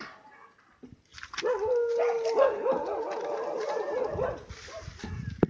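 A dog whining in wavering, pitched cries, starting about one and a half seconds in and lasting a couple of seconds, followed by low handling noise and a sharp click near the end.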